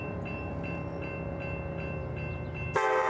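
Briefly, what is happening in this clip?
Passenger train's horn sounding six separate blasts of varying length on approach to a grade crossing, with a crossing signal's bell ringing steadily underneath.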